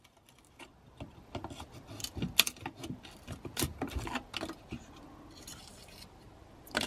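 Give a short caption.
Flat-blade screwdriver prying and scraping rotten wood off an old coffee grinder's wooden base: an irregular run of sharp clicks, scrapes and small cracks as pieces split away, with some metallic clinking.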